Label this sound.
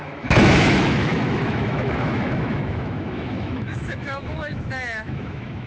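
drone explosion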